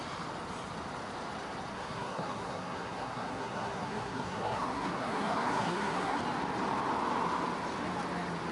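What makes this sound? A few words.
traffic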